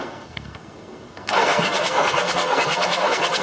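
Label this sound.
diesel engine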